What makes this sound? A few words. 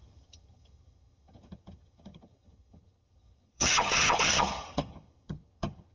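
power ratchet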